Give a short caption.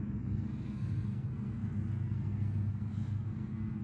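Steady, low engine drone, with the hum of road traffic.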